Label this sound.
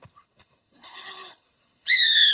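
parakeet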